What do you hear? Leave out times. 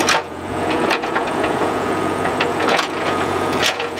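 Kubota mini excavator's diesel engine running steadily under load, with several sharp knocks as the bucket digs and scrapes through rocky soil.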